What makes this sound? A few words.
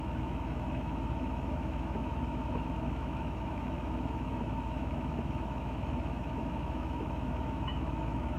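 hum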